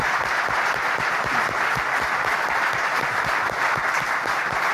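Audience applauding steadily, with a few nearby hand claps standing out sharply.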